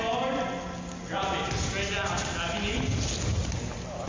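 Voices talking in a large gym hall, with soft low thuds of people dropping onto their knees on padded mats about three seconds in.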